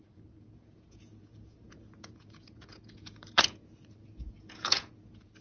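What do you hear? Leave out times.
Close handling of small plastic containers, lip gloss tubes and a plastic pill organizer, giving scattered sharp clicks and snaps of caps and lids.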